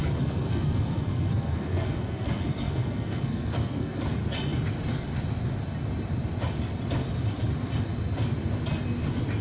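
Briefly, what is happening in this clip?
Passenger coaches of an express train rolling past close by: a steady rumble of wheels on rail, with irregular sharp clicks and clacks as the wheels cross rail joints.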